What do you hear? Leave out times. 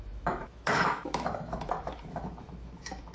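Cherries dropping off a slotted plastic spoon into a clear plastic fridge bin, a scatter of sharp clicks and clinks.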